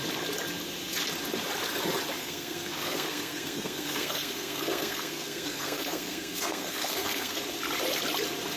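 Shallow pond water sloshing and trickling as a person wades through it sweeping electrofishing poles, over a faint low steady hum, with a few sharp clicks along the way.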